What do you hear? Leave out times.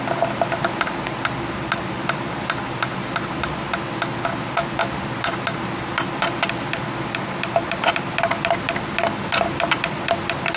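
A green-cheeked conure clicking its beak.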